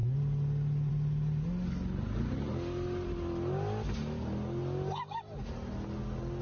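Car engine heard from inside the cabin, accelerating. Its pitch rises in stages, with a brief dip in level about five seconds in.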